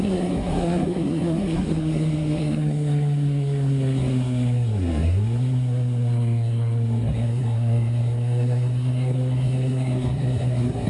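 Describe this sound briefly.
Kawasaki Z1000SX inline-four engine under way, with a rush of wind and road noise.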